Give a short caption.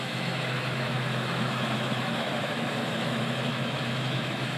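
Twin-engine ATR turboprop airliner in Wings Air livery taxiing, a steady engine drone with a low hum.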